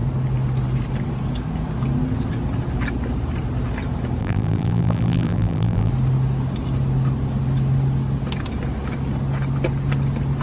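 A person biting and chewing a fried chicken drumstick, with faint scattered crunches and mouth sounds, over a steady low hum inside a car.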